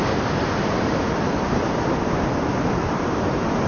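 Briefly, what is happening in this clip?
Pacific surf breaking offshore and washing up a sandy beach: a steady, even rush of waves.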